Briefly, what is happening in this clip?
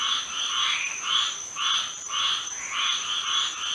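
A chorus of many frogs calling, their short calls repeating rapidly and overlapping, with a steady high-pitched tone running underneath.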